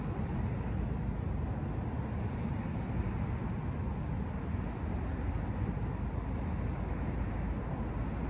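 Steady outdoor background noise, strongest at the low end, with no distinct events.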